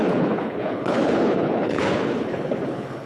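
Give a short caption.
Supernova 'Gyrating Genies' firework cake firing shot after shot.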